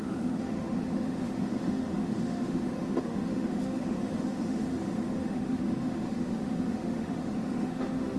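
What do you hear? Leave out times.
Diesel engine running steadily, heard from inside an excavator cab.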